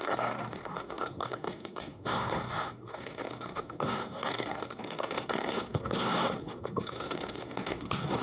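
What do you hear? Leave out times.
Scissors snipping through a sheet of paper again and again, cutting out a drawn circle, in short irregular cuts.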